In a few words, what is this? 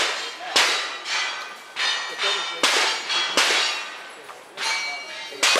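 gunshots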